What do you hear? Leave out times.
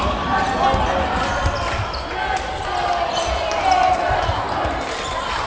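Cloth dodgeballs bouncing and smacking on a wooden sports-hall floor in repeated short knocks, with players' voices calling out around them in the large hall.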